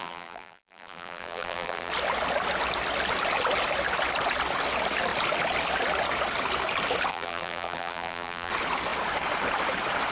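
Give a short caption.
Steady flowing, trickling water noise of an underwater ambience track.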